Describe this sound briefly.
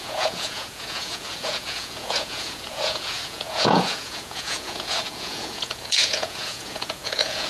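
Small metal clicks and scraping as a Longacre oil filter cutter is clamped on and turned around the steel can of a used Honda oil filter, cutting its top off.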